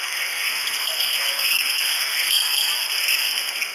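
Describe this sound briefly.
Kestrels calling at a cliff nest: rapid, shrill, repeated chirping notes that come in bursts.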